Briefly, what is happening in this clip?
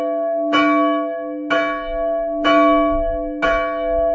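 Small bronze church bell tuned to about C-sharp (cis²), 188 kg and 680 mm across, cast by the Fischer brothers of Trnava in 1939, swinging alone and ringing.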